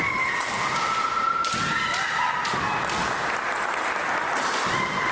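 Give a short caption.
Women's kendo bout: long, high-pitched kiai shouts from the fencers, repeated several times, over sharp clacks of bamboo shinai and thuds of stamping feet on a wooden floor.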